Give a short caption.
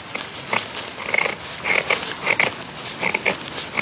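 A blade shaving thin curls off a resin-rich fatwood stick to feather it for fire-starting.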